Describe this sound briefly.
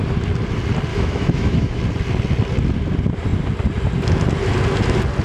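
Steady wind rush on the microphone of a camera on a road bike riding at about 25–33 km/h, with tyre and road noise under it and a faint steady hum.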